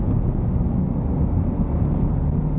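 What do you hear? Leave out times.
Cabin sound of a Honda Civic Hybrid under way on a wet road.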